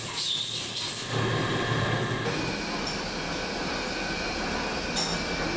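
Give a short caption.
Steady factory machinery noise, a low hum under a hiss, with a few faint ticks. The sound changes abruptly a few times.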